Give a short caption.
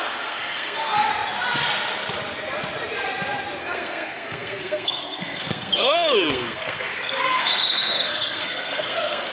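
Basketball bouncing on a hardwood gym floor during a game, with the voices of players and spectators carrying through the echoing hall.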